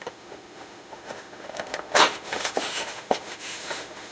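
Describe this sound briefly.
Cardboard Funko Pop box being handled and opened.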